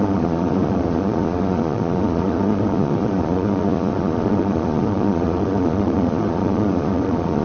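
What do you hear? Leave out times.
Steady mechanical hum with an even hiss, unchanging throughout, with several fixed tones in it.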